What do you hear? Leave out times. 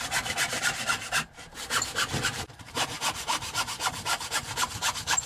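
Hand saw cutting through a wooden board in quick back-and-forth strokes.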